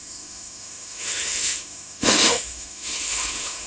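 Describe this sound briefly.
Mason's trowel working mortar and bricks.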